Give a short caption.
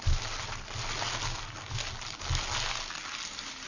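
Foil trading-card pack wrapper being crumpled in the hand.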